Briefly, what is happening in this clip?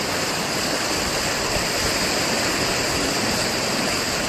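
Steady rushing of a swollen, fast-flowing flood river, even and unbroken.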